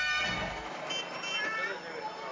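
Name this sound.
horn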